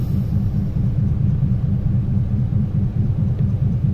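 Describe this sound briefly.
Steady low background rumble.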